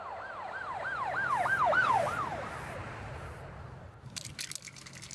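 Emergency vehicle siren on a fast yelp, about three rising-and-falling sweeps a second, growing louder to a peak about two seconds in and then fading away, over a low street rumble. A rapid run of clicks near the end.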